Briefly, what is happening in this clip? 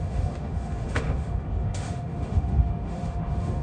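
A few light knocks and clicks of cookware and other items being handled on a camp table, over a steady low hum.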